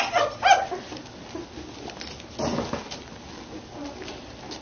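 Newborn Samoyed puppies whimpering and squealing as they push in under their mother to nurse. There are several short high squeals in the first second, then fainter whimpers and one louder cry about two and a half seconds in.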